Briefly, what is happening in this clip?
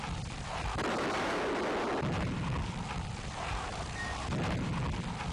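Propeller aircraft engines drone steadily.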